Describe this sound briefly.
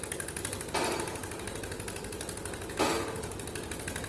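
Pile driving.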